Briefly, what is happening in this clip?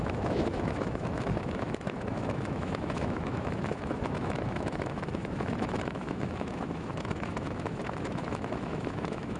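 Wind buffeting the microphone steadily.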